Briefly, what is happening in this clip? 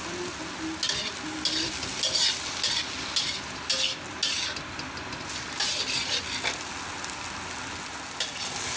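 Diced okra and carrot sizzling in a black wok while a metal spatula stirs, scraping and clacking against the pan many times over the steady sizzle.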